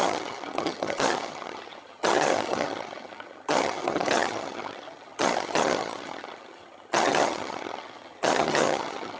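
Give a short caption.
Lesli P.I.M.P. fireworks cake firing shot after shot.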